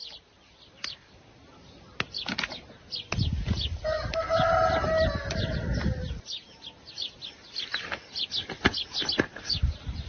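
Yardlong beans being snapped by hand into pieces, a crisp snap every second or so, while small birds chirp. About three and a half seconds in, a rooster crows for about three seconds, the loudest sound.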